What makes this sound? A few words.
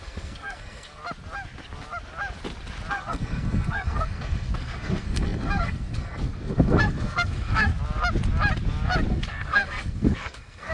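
goose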